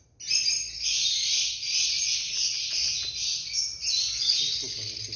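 A flock of caged lovebirds chattering in a dense, shrill, almost unbroken stream of high chirps, after a brief lull at the very start.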